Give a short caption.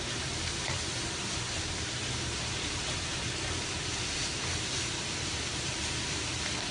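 French beans, carrot and minced pork sizzling steadily in a hot wok while being stir-fried with a wooden spatula, which scrapes and now and then knocks against the pan.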